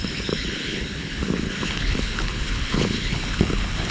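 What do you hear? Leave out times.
Ginger tabby cat purring close to the microphone, with a few soft knocks and rustles.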